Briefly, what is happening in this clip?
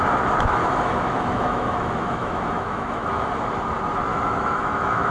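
Yamaha R15 V3's 155 cc single-cylinder engine accelerating hard through the gears.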